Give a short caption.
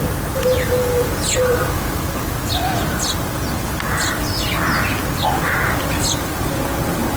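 House sparrows chirping, a male and his fledgling: many short, high chirps.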